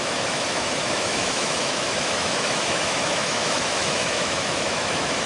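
Waterfall in flood, its falling water giving a steady, even rush.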